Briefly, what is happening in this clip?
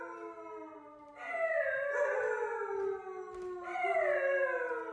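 Husky howling.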